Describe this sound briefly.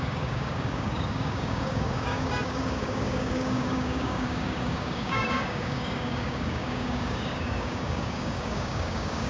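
Steady highway traffic: the engines and tyres of passing cars, motorbikes, auto-rickshaws and trucks, with several short horn toots scattered through.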